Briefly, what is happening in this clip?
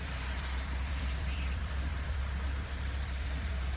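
Car driving through a rain-flooded street, heard from inside the cabin: a steady low rumble under a hiss of water and rain.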